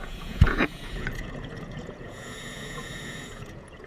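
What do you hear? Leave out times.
Diver breathing underwater through a scuba regulator: a short hiss.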